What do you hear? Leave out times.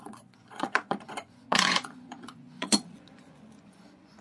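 Cast-iron gear train of an antique beam drill being turned by hand.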